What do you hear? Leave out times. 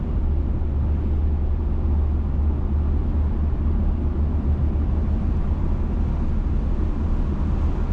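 Audi RS3 cruising steadily, heard from inside the cabin: a low, even rumble of engine and road noise with no marked revs or gear changes.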